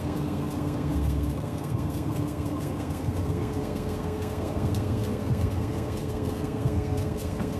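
Stick (shielded metal arc) welding: the electrode's arc crackling steadily as a bead is run on steel, with a faint steady hum underneath.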